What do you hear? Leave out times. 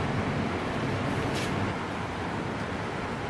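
Heavy rain pouring down, a loud, steady, even hiss.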